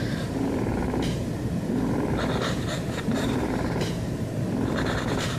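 Domestic cat purring steadily, with short scratches of a pen drawing on sketchbook paper.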